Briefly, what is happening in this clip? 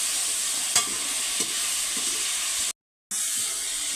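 Chopped vegetables sizzling as they fry in oil in an iron kadhai, a steady hiss.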